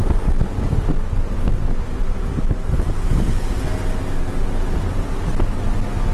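Inside the cabin of a BMW E90 330i track car at speed: its straight-six engine running steadily under load, with loud low-pitched road and wind noise.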